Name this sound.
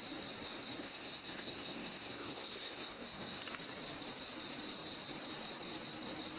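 insects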